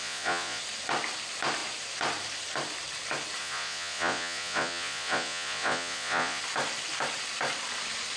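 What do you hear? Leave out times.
Whole fish deep-frying in a pan of oil, a steady sizzle.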